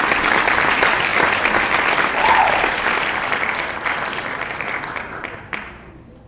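Applause: a dense clatter of clapping that fades out over the last couple of seconds.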